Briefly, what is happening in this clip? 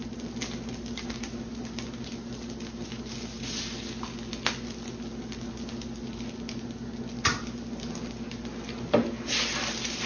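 Food frying on a Blackstone 22-inch E-Series electric griddle, sizzling steadily, with a spatula scraping and tapping on the cooking plate.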